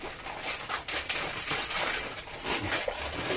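Thin black plastic bags crinkling and rustling as they are handled and opened, with scattered small crackles.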